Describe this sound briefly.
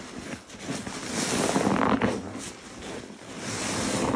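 Wet yellow cellulose sponge squeezed and lifted through thick soap suds.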